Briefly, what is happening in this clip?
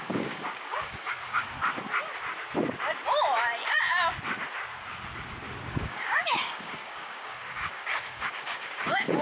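German Shepherd working through agility weave poles: light clicks and rattles from the poles and footfalls on dirt.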